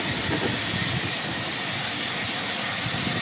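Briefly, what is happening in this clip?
Handheld hose spray nozzle giving a steady hiss as a fine jet of water rinses the inside walls of a newly built cement-and-glass aquarium tank.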